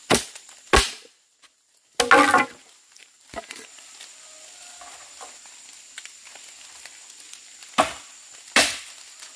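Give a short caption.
Firewood being chopped by hand.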